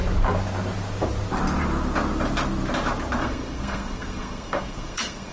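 Scattered light clicks and rustling from a lifting strap and a metal hook and carabiner being handled as a car seat is rigged to a hanging dial scale, over a faint steady hum.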